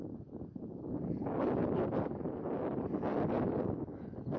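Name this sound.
wind noise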